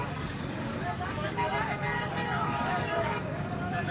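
A crowd of men shouting and clamouring over one another in a street scuffle, with louder raised voices in the middle.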